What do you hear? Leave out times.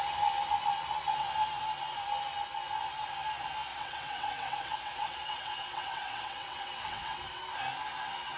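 Cordless power saw running steadily under load as it cuts through a 2-inch steam main pipe.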